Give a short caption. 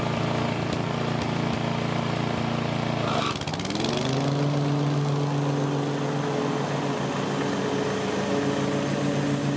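Toro TimeMaster walk-behind lawn mower engine running steadily under mowing load.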